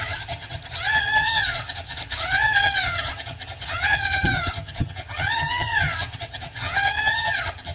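A very young puppy crying: a string of about seven high whining cries, each rising then falling in pitch, about one every second or so. Two soft knocks come around the middle.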